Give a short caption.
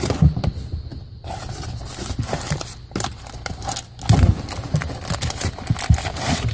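A toy figure's packaging being opened by hand: irregular rustling, crinkling and tearing of wrapping, with small knocks as the box and pieces are handled.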